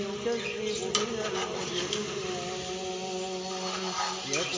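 A steel spatula scraping and clinking against a steel kadai as chicken pieces in a wet masala are stirred, with a few sharp clinks. Under it runs a slow Quranic recitation with long held notes.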